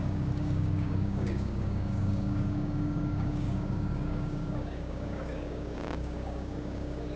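A low, steady soundtrack drone with a held higher tone above it, dropping somewhat in level about four and a half seconds in.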